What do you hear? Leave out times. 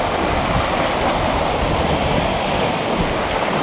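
Sea surf washing and churning through a narrow gap between shoreline rocks, a steady rushing wash.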